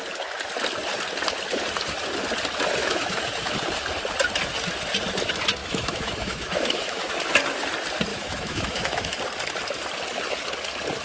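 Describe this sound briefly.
Many live fish thrashing in a crowded drag net in shallow pond water, a steady irregular splashing and trickling, with hands scooping fish out of the water.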